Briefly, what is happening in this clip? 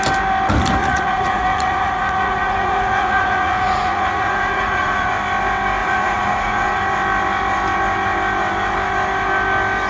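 Electric winch motor running with a steady whine, hauling a small boat up a wooden slipway on its line.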